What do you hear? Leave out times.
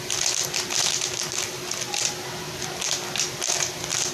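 Stickerless 3x3 speedcube being solved at speed: layers clicking and clacking in rapid flurries of turns with short pauses between them.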